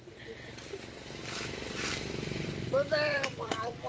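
A motorcycle engine running, growing steadily louder over a couple of seconds as it comes close. Sharp knife strikes on coconut husk near the start and near the end.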